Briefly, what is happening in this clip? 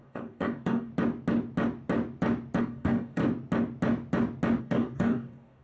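A mallet tapping a rear-window trim clip down onto its post in the car body's window channel.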